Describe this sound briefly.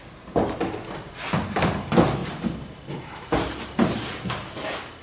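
Irregular knocks, taps and rubbing from hands working pan de muerto dough on metal baking sheets and a steel worktable.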